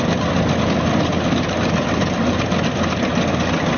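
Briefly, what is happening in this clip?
Yanmar YH85 rice combine harvester running steadily, its engine and reel and cutter bar working as it cuts lodged rice on tracks sunk in the mud.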